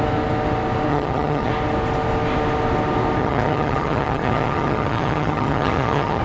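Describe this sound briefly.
Train on an industrial railway.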